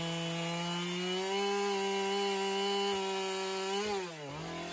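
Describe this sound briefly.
Husqvarna two-stroke chainsaw running hard as it carves into a log, its engine note sagging again and again as the chain bites into the wood and climbing back when it clears.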